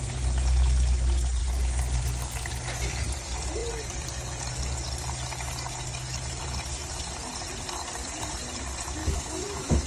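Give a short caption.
Bathroom sink faucet running steadily.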